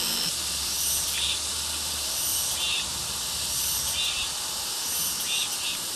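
Beef and vegetables sizzling on a small charcoal grill, a steady hiss. A short high chirp repeats about every second and a half over it.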